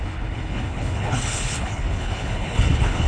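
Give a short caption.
SA134 diesel multiple unit arriving and braking to a stop: the engine and running noise swell as it passes close, with a few sharp clacks of wheels over rail joints and a high wheel-and-brake squeal as it slows.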